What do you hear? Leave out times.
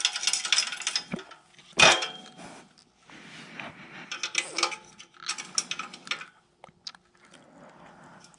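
Aluminium tubing of a fishing cart being handled and fitted together by hand: irregular clicks, scrapes and knocks of metal on metal.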